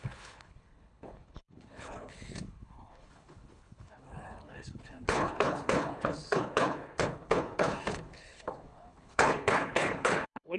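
Meat cleaver chopping a smoked pork roast on a plastic cutting board: sharp chops in quick succession, about three or four a second, starting about halfway through, with a short pause and then more chopping near the end.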